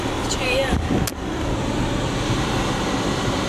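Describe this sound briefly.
Steady road and engine rumble heard inside a moving car's cabin.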